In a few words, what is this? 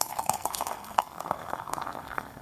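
beer pouring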